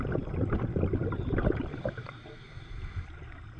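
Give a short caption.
Scuba diver breathing underwater through a regulator.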